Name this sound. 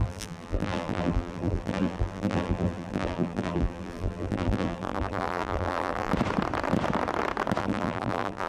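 fireworks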